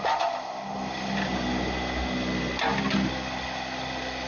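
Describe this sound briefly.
Kubota KX016-4 mini excavator's three-cylinder Kubota diesel engine running while the hydraulics work the boom and slew.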